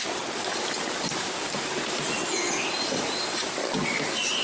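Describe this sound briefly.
Flat-coated retriever puppies squirming and mouthing one another in a whelping box.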